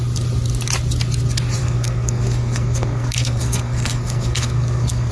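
Green masking tape being handled by hand: scattered short crackles and rips as strips are pulled from the roll, torn off and pressed down with the fingers, over a steady low hum.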